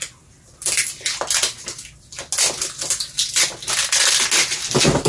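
A small cardboard blind box being torn and pried open by hand: a run of irregular crackling, tearing and crunching of card.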